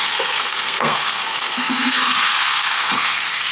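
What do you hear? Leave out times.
Chicken and tomato-purée masala sizzling in a non-stick pan on a gas hob while a wooden spatula stirs it.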